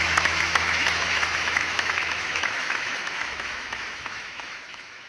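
Audience applauding, dense clapping that fades out steadily over a few seconds.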